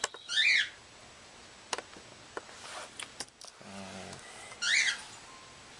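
Pet bird chirping twice, a short high call about half a second in and another about five seconds in, with a few faint sharp clicks in between.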